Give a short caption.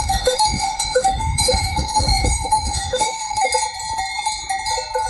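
Livestock bells on a grazing flock of sheep and goats clinking and jangling irregularly and without a break.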